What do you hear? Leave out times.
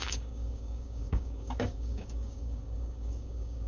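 Plastic piping bag rustling as its tip is snipped off with scissors, with a few sharp clicks.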